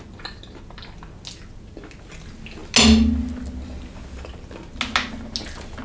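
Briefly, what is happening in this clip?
Close-miked chewing and small mouth and fork clicks of someone eating creamy Alfredo pasta with shrimp and crab.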